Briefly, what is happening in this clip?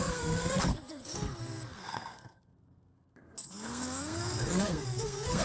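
FPV racing quadcopter's brushless motors and propellers whining steadily, heard from the onboard camera.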